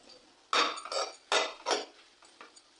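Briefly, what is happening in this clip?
A potato masher knocking and scraping against a kadhai as cooked peas are crushed, in about four separate clattering bursts.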